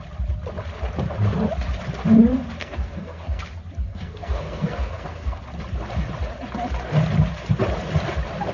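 Muddy water sloshing and splashing in a plastic paddling tub as a baby elephant wades and kicks about in it, in uneven bursts, with a splash near the end.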